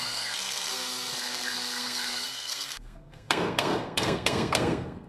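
Cordless angle grinder grinding the sheet-metal floor of a truck's cargo area down to bare metal to prepare it for welding, with a steady high whine; it stops abruptly about two and a half seconds in. About half a dozen sharp metal clanks and knocks follow.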